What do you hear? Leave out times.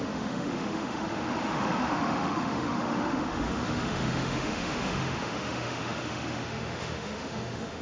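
Road traffic: a motor vehicle passing by.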